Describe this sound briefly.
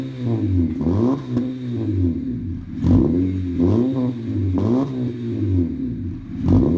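2016 Honda Civic engine through an aftermarket catback exhaust with triple centre tips, revved in quick blips over and over.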